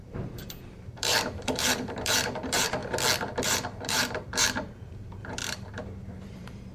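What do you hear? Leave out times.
A ratchet driving in the bolt that secures the snowblower's auger pulley.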